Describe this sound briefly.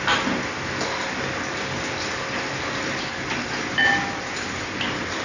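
Broth in a metal wok simmering on a gas stove, a faint steady bubbling hiss.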